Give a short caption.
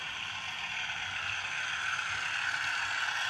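OO-gauge model train running through the layout, the whir and clatter of its motor and wheels on the track.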